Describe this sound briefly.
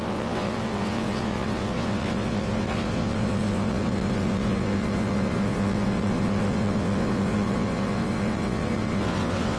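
PTO-driven Dutchdragon EC9045 wood chipper running at working speed off its tractor, chipping branches, with the tractor engine under steady load.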